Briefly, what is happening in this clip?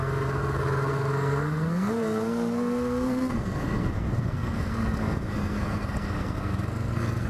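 Yamaha snowmobile engine running under way.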